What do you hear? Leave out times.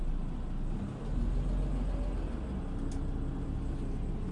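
Scania OmniLink CL94UB city bus heard from inside on the move: a low engine and drivetrain rumble.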